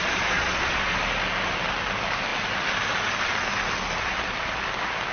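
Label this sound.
rain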